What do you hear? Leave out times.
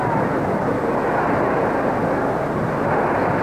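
Steady outdoor street ambience with the indistinct murmur of a gathered crowd's voices and no single sound standing out.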